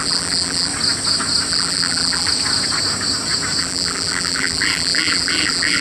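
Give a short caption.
Insect chorus: a steady, shrill, high-pitched drone of many insects.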